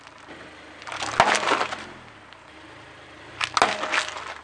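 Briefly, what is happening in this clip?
Car tyre crushing objects on asphalt.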